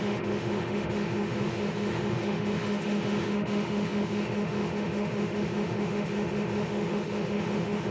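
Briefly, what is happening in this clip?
Ground beef and taco sauce simmering in a nonstick frying pan, a soft steady sizzle under a steady low hum, with a few faint clicks.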